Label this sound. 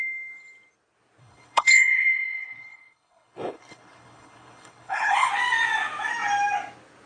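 rooster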